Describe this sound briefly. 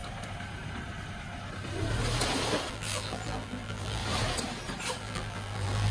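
Small diesel dump truck's engine running as its hydraulic tipper holds the bed raised and the load of soil slides out.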